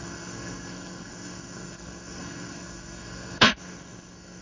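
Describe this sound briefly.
A steady hum of several pitches.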